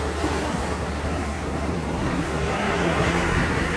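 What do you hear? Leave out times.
Small sea waves washing over shoreline rocks.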